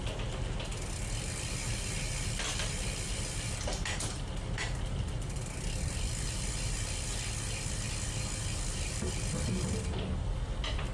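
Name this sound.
bicycle freehub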